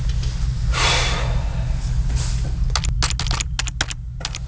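Fast, irregular keystrokes on a computer keyboard, starting about three seconds in, over a steady low hum. A short breathy sigh comes about a second in.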